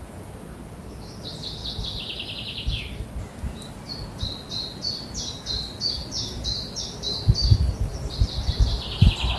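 Wild songbirds singing: a quick descending trill, then a run of short repeated high notes at about three a second, then another descending trill near the end. A few low thumps come in the second half.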